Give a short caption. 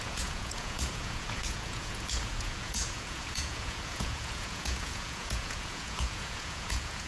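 Long-handled garden hoe chopping into weedy soil.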